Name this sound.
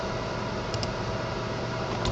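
computer keyboard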